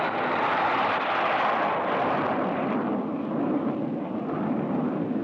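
Jet engine noise of a Convair B-58 Hustler's four General Electric J79 turbojets as the bomber rolls along the runway: a loud, steady rushing that cuts off abruptly near the end.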